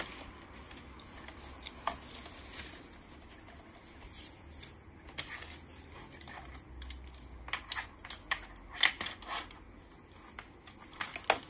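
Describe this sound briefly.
Plastic Lego Technic pieces clicking and clattering as they are handled and fitted together: irregular sharp clicks.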